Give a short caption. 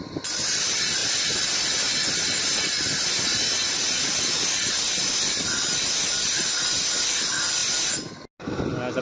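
Fossil giant clam shell ground on a coarse 150-grit grinding disc driven by an electric motor, rounding the pendant's rim.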